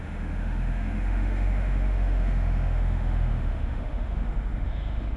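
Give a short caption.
Minibus engine running as the bus drives slowly past at close range, a steady low rumble that grows louder as it draws near.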